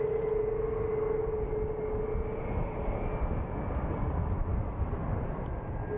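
A Boeing 747-400 Freighter's four Rolls-Royce RB211-524 turbofans running at taxi power: a steady jet rumble with a whine held on one pitch. The whine fades out about halfway through and comes back near the end.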